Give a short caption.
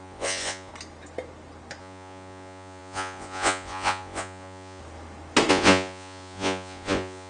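Stainless steel camping pots and cups clinking and knocking on an aluminium table as eggs are set into a stainless pot.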